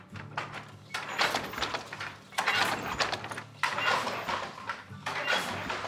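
Wooden hand loom clattering and knocking as it is worked by hand, in rattling bursts of about a second each with sharp knocks between them.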